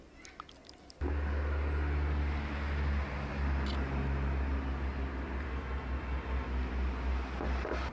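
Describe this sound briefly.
A metal spoon clinks and taps against bowls as seasonings are spooned onto raw chicken pieces, sharp clicks scattered throughout.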